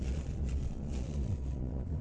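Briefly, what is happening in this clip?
Road noise of a car driving, heard inside the cabin: a steady low rumble of engine and tyres.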